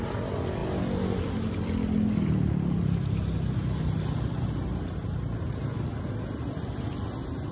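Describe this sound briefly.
Engines running.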